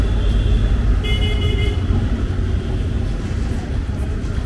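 Steady street traffic rumble, with a vehicle horn tooting briefly about a second in. Faint knife taps on a wooden chopping board as an onion is sliced.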